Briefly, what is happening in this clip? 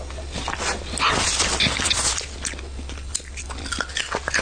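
Close-miked crunching of a raw garlic bulb in the mouth.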